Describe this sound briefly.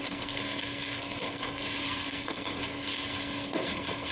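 Leather covering being picked and peeled off a Kodak Retina IIa's aluminium back door with the fingers and fingernails: faint scratching and crackling with scattered small clicks, over a steady low hum.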